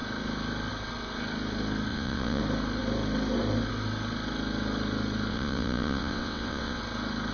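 Benchtop milling machine running at about 1500 RPM, its end mill taking slow, light passes in a metal blank: a steady machine hum.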